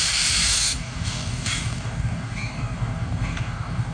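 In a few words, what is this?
locomotive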